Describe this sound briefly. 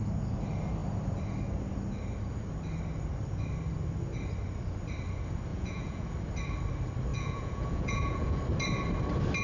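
New Jersey Transit commuter train pulling into the station and slowing to a stop.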